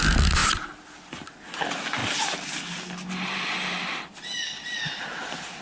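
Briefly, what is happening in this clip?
Rustling, knocking and metallic clinks from a hunter climbing down a metal tree stand.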